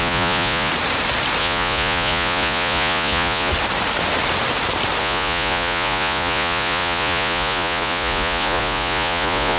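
Steady rain falling in an even hiss, with faint scattered ticks of drops.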